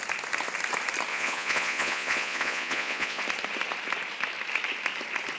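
Audience applauding, many people clapping at once, easing off slightly near the end.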